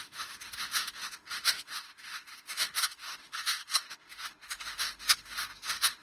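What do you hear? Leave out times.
Plastic 4x4 Rubik's cube being turned quickly by hand through a run of moves: rapid, irregular clicking and scraping of its layers sliding against each other.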